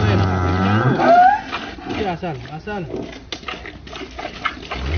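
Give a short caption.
Holstein cow mooing.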